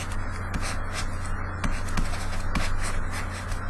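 Light scratching and taps of a stylus drawing pen strokes on a tablet, irregular and short, over a steady low hum.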